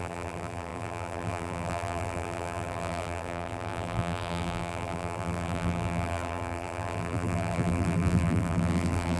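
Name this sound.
excavator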